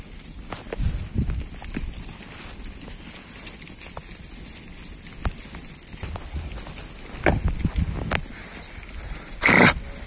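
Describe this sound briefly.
Rams butting heads in a sheep flock.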